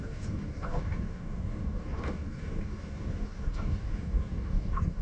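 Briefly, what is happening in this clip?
Low, steady rumble of an aluminium fishing boat sitting on the water, with scattered light ticks and small knocks.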